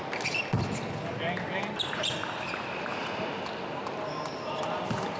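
Table tennis ball clicking and bouncing in a large sports hall: a handful of sharp taps, the loudest about half a second in, over a steady murmur of voices.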